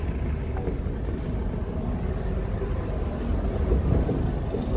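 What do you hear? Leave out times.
Scania R580's V8 diesel engine idling with a steady low rumble.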